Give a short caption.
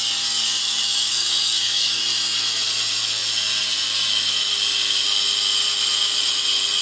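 Angle grinder cutting into the steel frame of a mini bike, a steady high-pitched grinding hiss.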